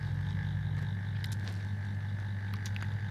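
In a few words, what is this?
hum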